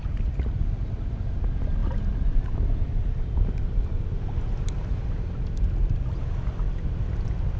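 Steady low wind rumble on the microphone, with faint small splashes of water lapping against a small raft on calm sea.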